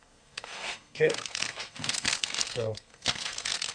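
Clear plastic parts bag crinkling as it is handled and lifted, in ragged bursts from about half a second in.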